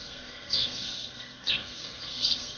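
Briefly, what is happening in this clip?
Many small birds chirping and twittering together in a dense, unbroken chorus.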